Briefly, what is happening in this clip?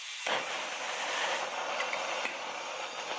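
Water poured from plastic bottles over a rubber tire, splashing onto the tire and the concrete floor.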